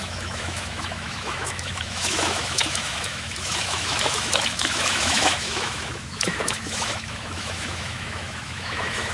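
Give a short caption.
Small waves washing on a pebble shore, with splashing as a large hooked fish is dragged through the shallows onto the beach.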